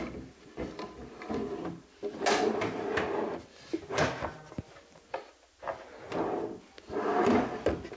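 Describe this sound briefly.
Wooden drawer on new Rockler CenterLine soft-close metal drawer slides being pushed in and pulled out again and again. The slides rub and click, with sharp knocks at the ends of strokes. The slides are being run in: with each stroke the tabs that were bent out bend back and line up, so the drawer slides more easily.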